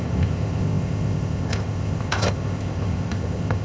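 A steady low hum with a few faint ticks and a short scratch a little over two seconds in, as an embossing stylus is drawn along the points of a foil cardstock star on a grooved scoring board to score its fold lines.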